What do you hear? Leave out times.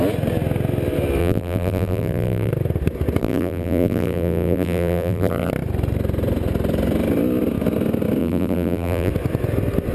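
Dirt bike engine running under way, its pitch rising and falling as it is throttled up and off, with wind and rattle noise on the helmet camera.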